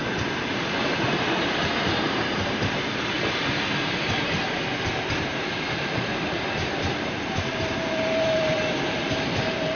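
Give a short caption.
TEP70BS diesel locomotive approaching with a passenger train.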